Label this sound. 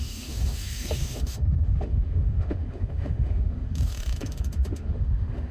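fishing reel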